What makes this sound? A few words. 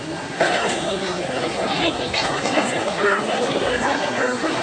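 bell, crowd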